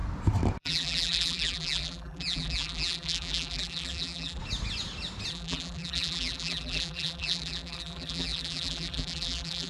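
A dense chorus of many small birds chirping and calling at once, with quick overlapping short notes, many of them sliding downward. It cuts in about half a second in, after a brief low rumble and a bump.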